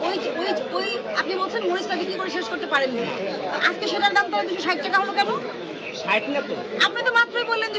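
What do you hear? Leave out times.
Several people talking at once in overlapping chatter, with no one voice standing clear.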